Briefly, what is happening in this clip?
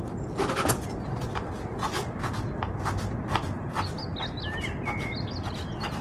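Knife chopping raw potato on a wooden cutting board: a run of quick, sharp taps.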